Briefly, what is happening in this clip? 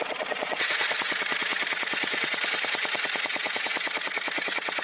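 A machine running with a rapid, even rattle of fast repeated strikes.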